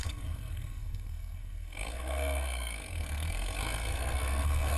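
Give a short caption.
John Cooper Works exhaust on a MINI Cooper R56 with the 184 hp turbocharged four-cylinder, heard from the twin centre tailpipes while the car is driven. The exhaust note climbs in pitch several times as the revs rise and falls away in brief dips, with wind and road noise over it.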